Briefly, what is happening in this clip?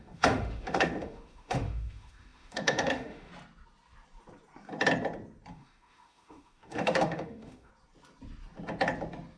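A hand wrench turning a threaded fitting into the bottom of a brass Taco 4900 series air separator, tightening it stroke by stroke.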